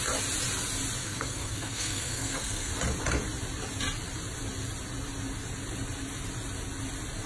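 Salted anchovies (ginamos) with tomatoes and garlic sizzling in oil and liquid in a metal wok, a steady frying hiss. A few light clicks about two and a half seconds in.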